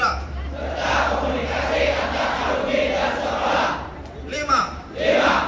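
A formation of students shouting together in unison for about three seconds, followed near the end by a short, loud shouted call.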